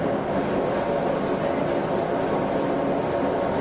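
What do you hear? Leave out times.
Interior noise of a Scania L94UB city bus under way: its Scania DC9 diesel engine runs steadily with the drive and road noise of the moving bus, heard from inside the cabin.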